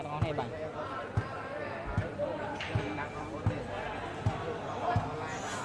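A volleyball bounced on the court floor about seven times at a steady pace, a dull thud a little under once a second, over the murmur of talk in a large hall.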